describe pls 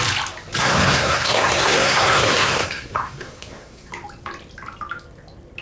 Sound effects > Objects / House appliances
Water. Bathroom. Bathtub
Bathroom, Water, Bathtub